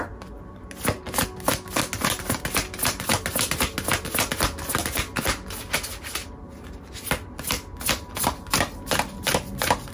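Oracle card deck shuffled by hand: a quick, uneven run of short card-on-card flicks and slaps, several a second, with a brief lull about two-thirds through.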